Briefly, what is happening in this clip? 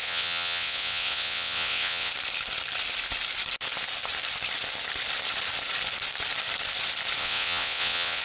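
Minced mutton keema masala sizzling in oil in an aluminium pot as it is fried (bhuna), a steady hiss with scattered small pops and crackles.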